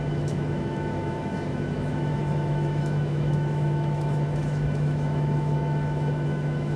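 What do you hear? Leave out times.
Steady cabin drone inside a Boeing 737-800 on the ground, a strong low hum with fainter higher tones, some of which pulse on and off.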